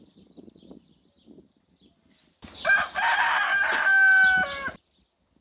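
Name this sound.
rooster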